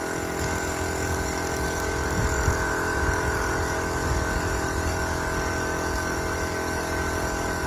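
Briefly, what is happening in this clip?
Air compressor running steadily, its motor and pump giving a constant hum, under the hiss of air spray guns at work.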